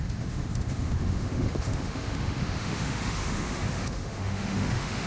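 Storm wind buffeting the microphone with a low rumble, under a steady rushing hiss that swells about two and a half seconds in and again near the end.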